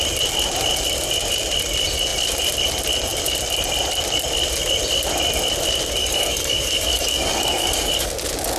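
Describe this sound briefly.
Night ambience: a cricket chirping in rapid, even pulses over a low, rising and falling rushing noise.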